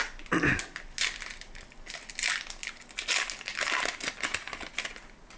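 Foil trading-card pack wrapper (Topps Gypsy Queen) being pulled from the box and torn open at its crimped seam, giving a run of short, crisp crinkles and crackles.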